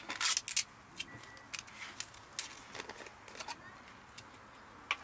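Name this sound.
chopsticks and bowl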